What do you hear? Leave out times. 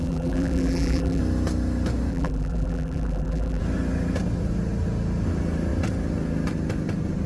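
Ford Maverick's engine heard from inside the car at freeway speed, a steady drone over road noise.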